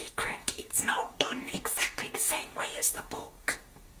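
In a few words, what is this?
whisper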